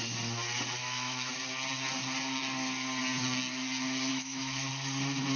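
Corded random orbital sander running on a weathered wooden crate lid: a steady motor hum with a hiss of sandpaper on wood, its pitch wavering slightly a few times.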